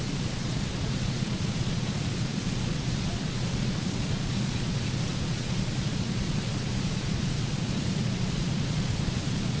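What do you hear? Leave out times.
Steady hiss with an even low hum underneath: the background noise of the recording during a held quiet, with no other sound rising above it.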